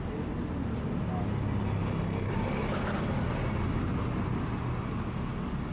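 Street traffic with a car passing close by, its tyre and engine noise swelling to a peak in the middle and fading again. A short click sounds about three seconds in.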